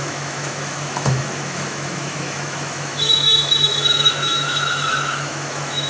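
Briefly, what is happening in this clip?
A cardboard product box being handled on a glass shop counter, with a few light knocks, over a steady electrical hum.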